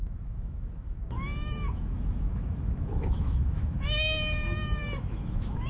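A cat meowing three times, the middle meow the longest and loudest, over a steady low background hum.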